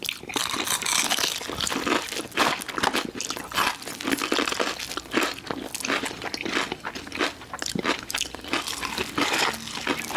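Close-miked chewing and crunching of breaded, fried boneless chicken wings by two people, with many irregular crisp bites close together.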